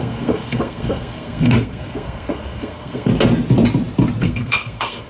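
Large iron wok being shaken on a running gas burner, the steady rush of the burner under heavy metal knocks and scrapes of the wok on its burner ring, about one and a half seconds in and again through the middle. Two sharp metallic clicks near the end, a ladle against the wok.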